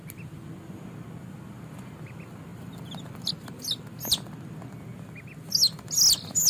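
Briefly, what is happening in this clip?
Baby chicks peeping.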